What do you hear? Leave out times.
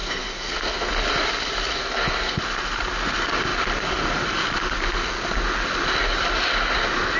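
Snowboard sliding and scraping down packed snow.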